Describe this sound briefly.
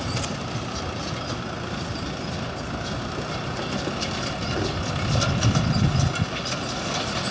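A farm tractor's engine running as it pulls a forage loader wagon, with a steady clatter and rattle from the wagon and its drawbar.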